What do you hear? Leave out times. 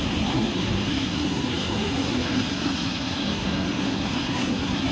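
The Yanmar three-cylinder 18 hp gasoline engine of a 1988 John Deere 322 garden tractor, running steadily as the tractor is driven.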